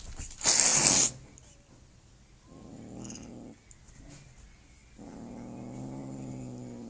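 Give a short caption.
Two domestic cats tussling.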